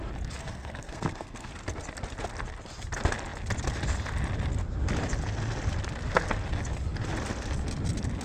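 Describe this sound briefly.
Mountain bike riding down a dirt trail: a steady low rumble with scattered sharp clicks and knocks from the bike over the ground.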